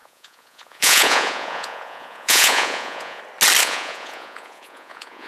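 Three shotgun shots from a Browning Auto-5 semi-automatic shotgun, fired in quick succession about a second and a half apart, each followed by a fading echo.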